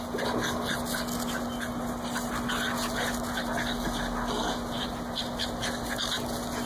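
Two small dogs play-chasing, making short, scattered vocal noises in irregular bursts.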